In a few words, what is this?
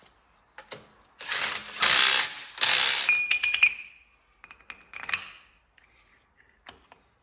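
power tool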